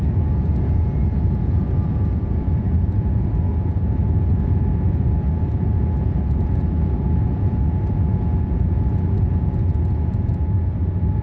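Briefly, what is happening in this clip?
Steady low rumble of a Boeing 787-8 Dreamliner heard inside the cabin.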